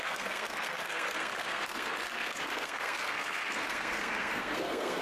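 Audience applauding steadily, with a few faint voices mixed in.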